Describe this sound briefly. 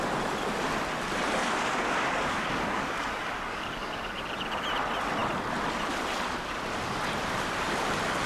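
Small waves breaking and washing over a seaweed-strewn shore.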